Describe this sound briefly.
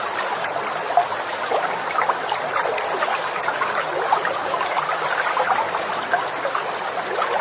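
Running stream: a steady babble of flowing water with many small bubbling splashes.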